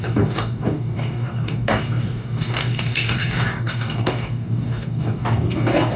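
Room tone in a small room: a low steady hum with scattered small clicks and rustles, the sharpest click about one and a half seconds in.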